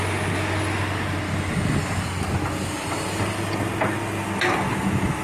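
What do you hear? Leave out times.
Komatsu hydraulic excavator's diesel engine running steadily under load as it digs and swings, its pitch wavering with the work.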